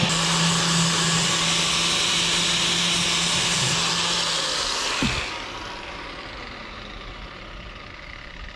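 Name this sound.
angle grinder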